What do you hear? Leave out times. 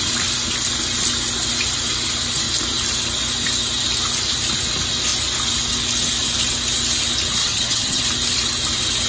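Bathroom tap running in a steady stream into the sink, the water splashing over hands and a badger shaving brush as it is rinsed out.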